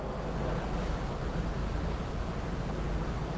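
Steady low rumbling background noise with no distinct events, heaviest in the bass.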